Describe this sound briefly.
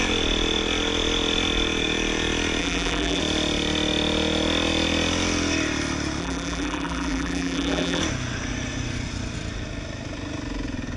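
Quad bike engine running steadily under throttle, heard from the rider's seat.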